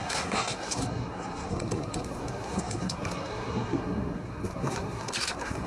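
GMC truck's 400 small-block V8 running, with the newly fitted starter having got it going. Sharp clicks and jingles sound over the engine: a few near the start and the loudest cluster about five and a half seconds in.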